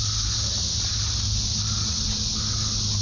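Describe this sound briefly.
Steady high-pitched drone of insects in summer.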